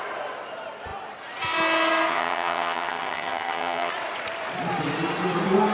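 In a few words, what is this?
crowd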